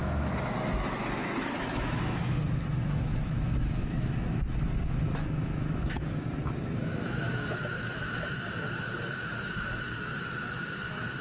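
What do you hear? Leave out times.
Ridable-scale miniature trains running along the track, with a steady low engine hum under rumbling cars and background voices.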